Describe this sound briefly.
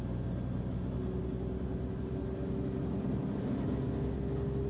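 Interior sound of a Class 172 Turbostar diesel multiple unit accelerating: a drone from the underfloor diesel engine with a drivetrain whine that climbs steadily in pitch.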